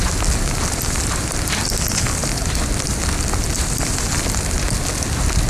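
Wind of an icy winter storm buffeting the microphone in a steady low rumble, with scattered sharp crackling ticks throughout.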